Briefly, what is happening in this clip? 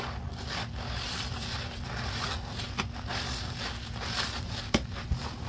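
Soapy sponge squeezed and kneaded by hand in thick dish soap and baking soda suds: wet squelching with the foam crackling, and a few sharp clicks.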